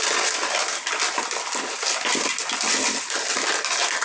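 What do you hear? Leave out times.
A bag of croquettes crinkling and rustling as they are shaken out into a stainless steel pot.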